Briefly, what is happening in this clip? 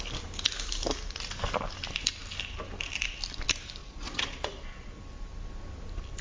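Brown eggshells being cracked and peeled by hand: a dense run of small cracks, clicks and crackles as the shell breaks and is pulled away.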